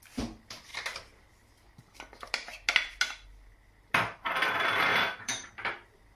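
Wooden spoon clacking and scraping against a stainless steel pot while stirring diced vegetables into chicken broth: scattered knocks, then about a second of steady scraping and swishing about four seconds in.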